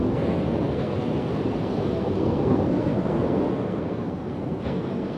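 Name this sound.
waves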